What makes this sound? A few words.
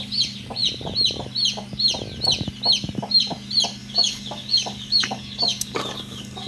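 chicken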